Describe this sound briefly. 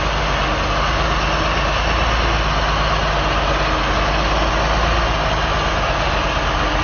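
Heavy diesel machinery running steadily.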